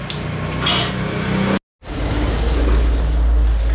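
Steady low rumble of busy background noise, with a couple of short metallic clinks, like a ladle against a steel pot, in the first second. The sound cuts out for a moment near the middle, and the rumble returns louder.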